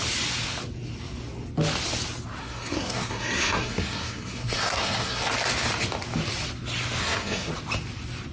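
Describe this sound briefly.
Rustling and rubbing of a disposable cover being pulled by hand over a padded mat, in faint uneven surges.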